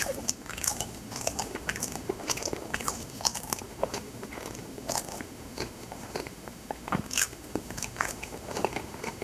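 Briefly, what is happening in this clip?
Close-miked biting and chewing of fruit yanggaeng (Korean sweet jelly), a dense, steady run of short sharp mouth clicks and smacks.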